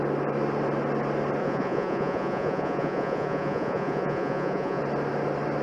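Steady mechanical running of a tractor-driven grain auger: the tractor engine turning the auger through its drive shaft gives a constant low hum under an even rushing noise, with no change in speed.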